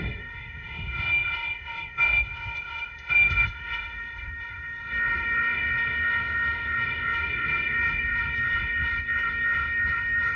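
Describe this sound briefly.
Railroad crossing warning bell starts ringing as the crossing signals activate and keeps ringing steadily.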